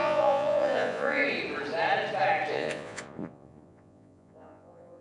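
A man talking over a public-address system for about four seconds, cut off by a couple of sharp clicks, then fainter speech.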